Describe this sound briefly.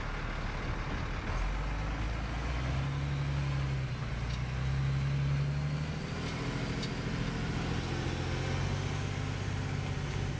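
Ford 7.8L six-cylinder diesel engine of a 1990 Ford F800 truck running, its engine speed and loudness shifting.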